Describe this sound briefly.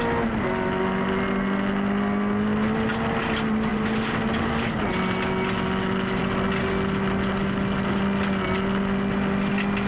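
Rally car engine heard from inside the cabin, pulling hard on a gravel stage.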